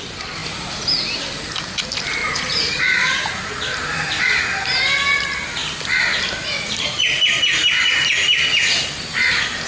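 Birds calling, with a mix of short chirps and gliding calls, and about three-quarters of the way through a quick run of about nine sharp, high notes, the loudest sound.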